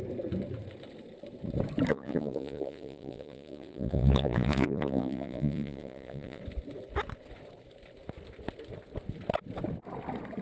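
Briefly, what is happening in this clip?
A scuba diver breathing through a regulator underwater.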